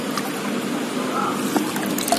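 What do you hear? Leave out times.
Water splashing and dripping as a hand scoop net is swept through shallow water and lifted out, with small sharp splashes over a steady low hum.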